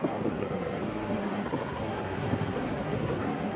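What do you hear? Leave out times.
Heavy-lift helicopter hovering low overhead, its rotor chopping steadily as it lowers two logs.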